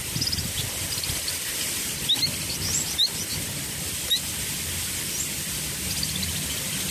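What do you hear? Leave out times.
Caged flamboyan songbird singing: four loud bursts of fast, rapidly repeated high notes, with single short chirps in the gaps between them.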